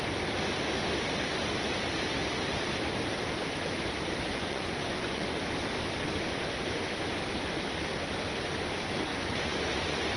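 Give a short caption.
A small river waterfall rushing steadily through a narrow rock chute: continuous loud whitewater noise, unchanging throughout.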